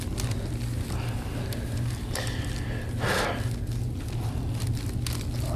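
Hands rubbing and pressing on an oiled bare back during a deep-tissue massage: soft skin-friction noise with scattered small clicks, and a brief louder whoosh a little past two and a half seconds in, over a steady low room hum.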